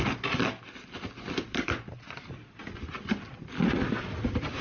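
Cardboard shipping box being pulled open by hand: flaps tearing and scraping, with crackling cardboard in irregular bursts, loudest at the start and again about three to four seconds in.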